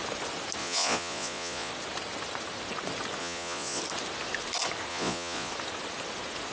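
Leopards lapping water: scattered soft wet clicks, with two louder laps about a second in and just before five seconds, over a faint steady hiss.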